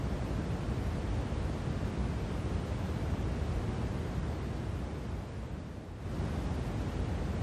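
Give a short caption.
Steady pink noise.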